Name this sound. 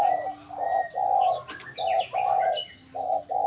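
bird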